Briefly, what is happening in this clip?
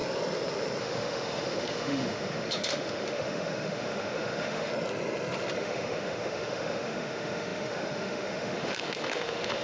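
Backpacking canister stove, a Jetboil Stash, being lit to boil water: a few clicks of handling.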